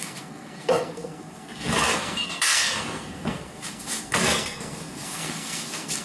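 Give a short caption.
Metal objects clanking and knocking as they are handled.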